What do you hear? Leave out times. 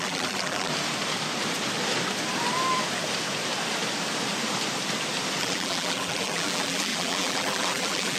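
Tsunami floodwater rushing through a wrecked town and its debris: a steady, even rushing noise.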